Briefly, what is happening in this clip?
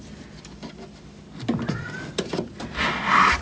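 A hand working inside the plastic drain-pump filter housing of a front-loading washing machine, trying to free a paint roller lodged in the drain.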